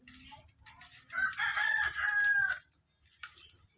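A rooster crows once, a single long call of about a second and a half starting a little over a second in, over faint sounds of a hand rubbing fish in a steel bowl.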